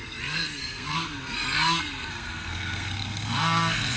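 Gas-powered large-scale RC buggy's two-stroke engine revving up and down in quick throttle blips, then holding a steadier pitch before rising again near the end.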